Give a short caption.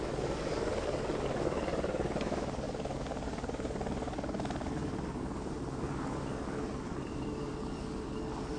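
DJI quadcopter drone's propellers whirring in flight: a steady rotor hum whose pitch shifts now and then as it manoeuvres.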